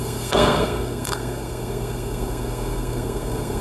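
A single sharp knock about half a second in, followed by a fainter click, over quiet room tone with a low steady hum.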